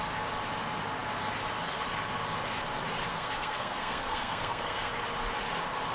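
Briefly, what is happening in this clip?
Blackboard duster rubbing across a chalkboard in quick back-and-forth strokes, wiping off chalk.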